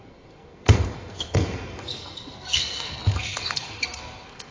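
Table tennis ball being served and rallied: a sharp knock of bat and ball on the table about a second in, then several more knocks at uneven intervals, with a few high squeaks in the middle.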